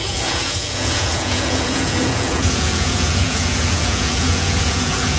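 A shower head spraying water, a steady even hiss of running water.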